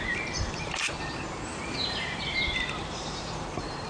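Woodland ambience: birds chirping intermittently over a steady background hiss, with one sharp knock about half a second in.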